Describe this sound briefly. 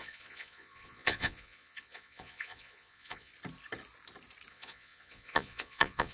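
Water splashing and trickling, with many scattered sharp knocks and clicks of things being handled.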